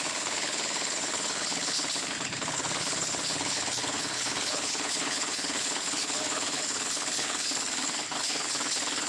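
Jackhammer hammering rapidly and without pause, breaking up the building's concrete.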